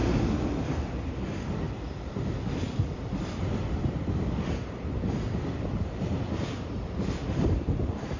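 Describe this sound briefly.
A JR Freight EH500 electric locomotive hauling a container freight train through a station at speed.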